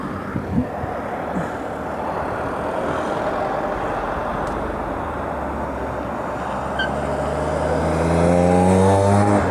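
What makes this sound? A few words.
vehicle engine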